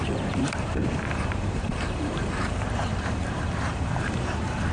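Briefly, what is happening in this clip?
A horse's hoofbeats at the canter on dirt arena footing.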